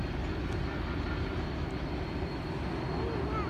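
CSX coal train's hopper cars rolling away along the track, a steady low rumble.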